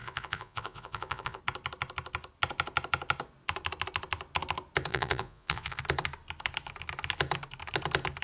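Fast, continuous typing on a Ducky Project D Tinker 65 mechanical keyboard: a rapid stream of key clicks, broken by a few short pauses.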